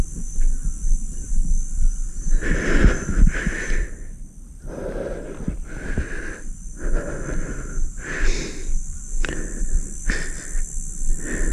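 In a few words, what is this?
breathing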